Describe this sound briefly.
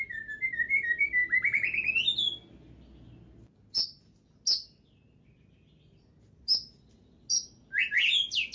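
White-rumped shama singing loudly in bursts of varied phrases: rapid rising whistles and sharp chips.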